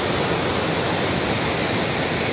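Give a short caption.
River water rushing over flat rock ledges in shallow cascades and rapids.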